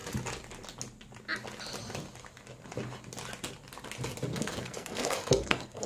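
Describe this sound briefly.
Thin clear plastic toy wrapper crinkling and rustling, on and off, as a small child's hands pull and twist at it, trying to tear it open.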